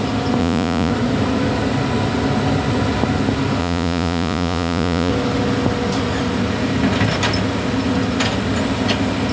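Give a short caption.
Hitachi hydraulic excavator's diesel engine running steadily under working load as the boom and bucket move, with a few short sharp knocks scattered through it.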